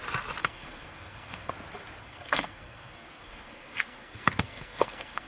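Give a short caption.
Split firewood logs knocking and clattering against each other as they are dropped and handled. Many sharp knocks.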